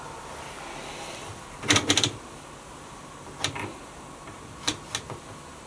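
Sharp plastic clicks from the control panel of a Hoover Optima WMH148 washing machine as its programme dial and buttons are worked: a quick cluster of several about two seconds in, then a few single clicks.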